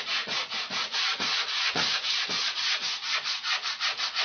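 Sandpaper (emery paper) rubbed back and forth by hand along the rail of an old wooden side table, a quick, steady rasping of about five strokes a second as the old surface is sanded down.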